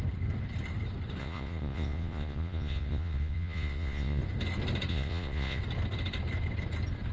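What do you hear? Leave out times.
Side-by-side UTV engine running under way on a rocky dirt trail.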